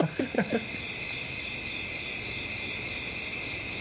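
Crickets chirring steadily in a night-time ambience, a layer of several high, unbroken tones. A voice trails off in the first second.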